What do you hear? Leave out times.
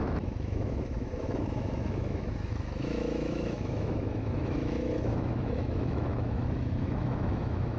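Single-cylinder four-stroke dirt bike engine running while riding, its revs rising and falling with the throttle.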